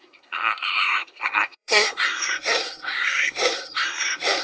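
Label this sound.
elephant, flamingo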